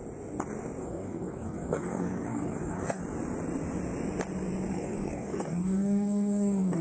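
Small motor scooter engine running nearby at a steady note, revving up and back down about five and a half seconds in, with a few faint clicks.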